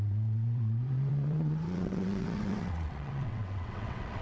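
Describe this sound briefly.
Toyota 1JZ-GTE twin-turbo straight-six accelerating through a pod filter, heard from inside the cabin.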